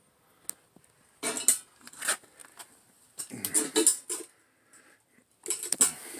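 Household clutter clinking and rattling as it is disturbed underfoot, in three short clusters of clatter with quiet between.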